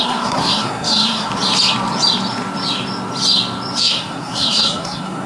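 Young songbird in a wooden nest box chirping: short high chirps repeated about twice a second, over a faint steady hum.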